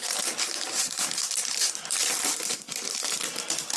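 Foil trading-card packet being torn open and its wrapper crinkled in the hands: a rapid, irregular crackling with a few louder crackles about two seconds in.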